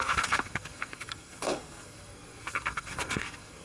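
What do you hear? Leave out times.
Scattered light taps, clicks and rustles of handling in a kitchen.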